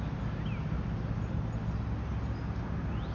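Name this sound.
bird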